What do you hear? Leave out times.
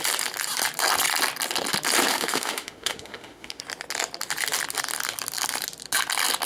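Foil wrappers of Topps Chrome Jumbo baseball card packs crinkling in irregular bursts as the packs are handled and opened.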